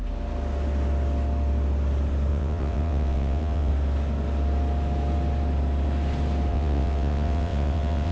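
Motorboat engine running under way. About a second in its low drone grows louder and a little higher as the throttle opens, then it holds steady.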